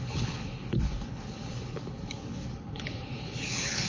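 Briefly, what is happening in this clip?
Paper pattern sheet being handled on a desk: folded paper rustling and sliding, and a utility knife drawn through two layers of paper along a ruler, with several sharp taps and clicks spread through.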